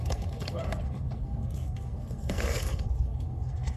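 Potting and seed-starting mix poured from one plastic cup into another: a soft, grainy rustle of soil, loudest about two and a half seconds in.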